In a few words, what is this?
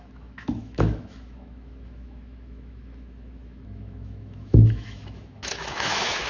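parchment paper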